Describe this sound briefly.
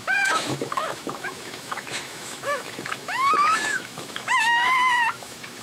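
Newborn bull pei puppies squeaking and whining while nursing: four or five short high cries that bend in pitch.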